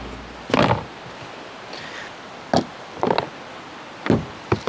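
Hollow plastic clunks and knocks from a plastic storage tote being handled: the lid is lifted off and set down, and cans and jars knock together as things are taken out. About six sharp knocks, the loudest about a second in and just past four seconds.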